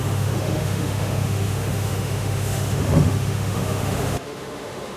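Steady low mechanical hum of kitchen machinery, with a brief louder noise a little past two and a half seconds in; the hum cuts off suddenly about four seconds in.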